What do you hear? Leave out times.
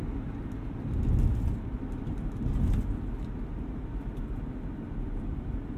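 Cabin sound of a 1973 Mercedes-Benz 450SEL's 4.5-litre V8 and road noise while driving.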